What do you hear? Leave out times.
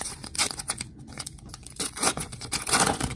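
Foil wrapper of a trading-card pack being torn open and crinkled by hand, in a run of irregular rips and crackles.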